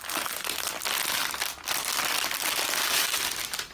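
Plastic poly mailer bag crinkling as it is pulled open by hand, the crackle dying away near the end.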